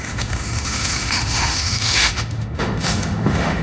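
Old wallpaper being scraped and torn off a wall with a hand scraper, in short, irregular scrapes and rips.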